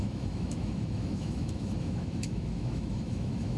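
Steady low rumble of an Airbus A321's engines and airflow heard inside the passenger cabin during the descent to land, with a few faint ticks.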